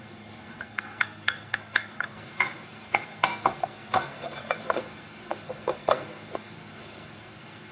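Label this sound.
spoon and bowl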